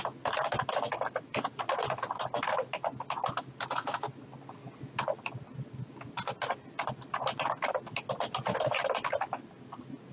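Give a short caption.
Typing on a computer keyboard.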